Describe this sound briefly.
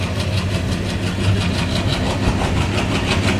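Passenger train hauled by a WDM3A ALCO diesel locomotive pulling out of a station, heard from an open coach doorway.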